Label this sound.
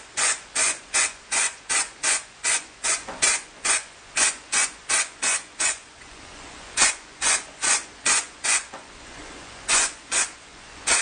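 spray can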